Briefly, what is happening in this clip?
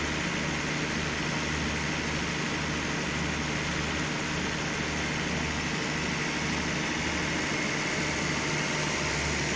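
An express passenger train's coaches rolling out past the platform as the train departs.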